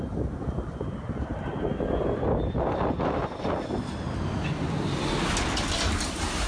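A large jet air tanker passing low overhead, its engines a loud, steady rumble with a thin high whine. About five seconds in, a rushing, crackling hiss builds as the dropped load of pink fire retardant rains down and spatters onto the house and yard.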